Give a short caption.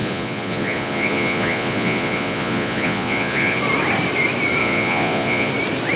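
Birds calling: a repeated high, warbling chatter.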